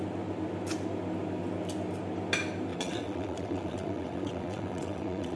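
Light clicks and clinks of a plate and utensils as rice and chicken are eaten by hand: a few sharp, separate ones a second or so apart, the loudest about two and a half seconds in, over a steady low hum.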